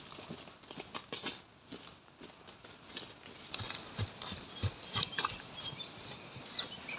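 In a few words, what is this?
insects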